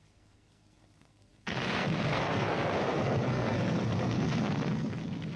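Electrically detonated explosive charges blasting at a mine face. A sudden loud blast comes about one and a half seconds in and slowly fades away over the following seconds.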